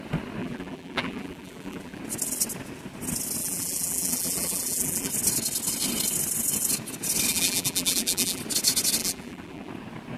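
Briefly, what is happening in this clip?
A hand tool scraping and rubbing over the surface of a brass bowl.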